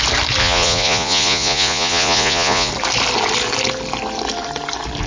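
Cooking in a pot: a steady watery hiss full of small crackles, growing gradually quieter.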